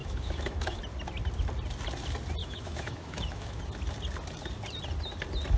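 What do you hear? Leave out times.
Baby chicks and ducklings peeping: many short, high peeps in quick runs, fairly faint.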